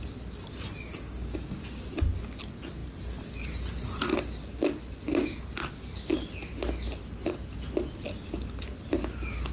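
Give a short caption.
Slate pencil being bitten and chewed: irregular sharp crunches and snaps of the chalky stick between the teeth.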